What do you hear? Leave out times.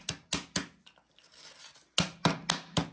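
Knife chopping on a cutting board.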